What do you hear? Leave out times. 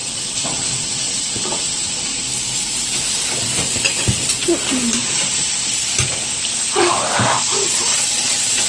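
Steady sizzling hiss of meat frying on a hot griddle plate, with a few faint clinks.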